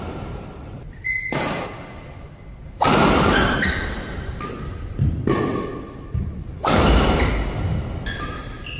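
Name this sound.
badminton racket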